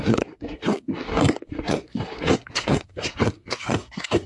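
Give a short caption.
Shaved ice being crunched and chewed close to the microphone.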